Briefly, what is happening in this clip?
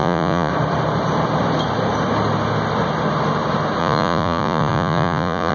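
Tractor engine running steadily under load while driving a PTO-powered Harley power rake through dirt.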